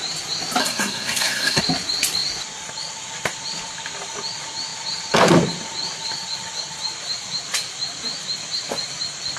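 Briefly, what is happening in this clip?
Insects chirping steadily in a high, fast-pulsing trill, with scattered sharp knocks and clicks.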